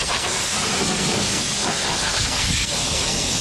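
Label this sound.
air gun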